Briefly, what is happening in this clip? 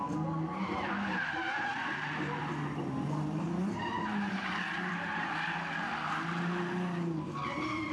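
Drift car sliding sideways through a gymkhana course.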